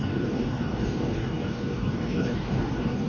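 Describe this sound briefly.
Steady cabin noise of a jet airliner on its landing approach: engine drone and airflow rush with a faint steady whine.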